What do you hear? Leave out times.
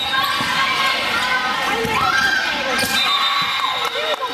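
Indoor volleyball rally: players' sneakers squeak on the court floor and the ball is struck a few times, over continuous calls and chatter from players and spectators.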